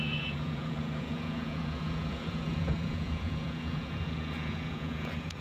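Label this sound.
vehicle engine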